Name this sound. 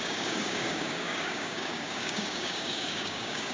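sea waves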